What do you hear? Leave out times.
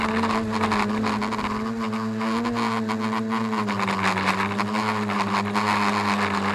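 X525 quadcopter's electric motors and propellers droning in flight, the pitch wavering slightly as the throttle shifts while it comes down.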